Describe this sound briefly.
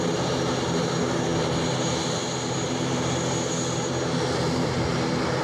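ATR 72 turboprop engines and propellers running with a steady drone.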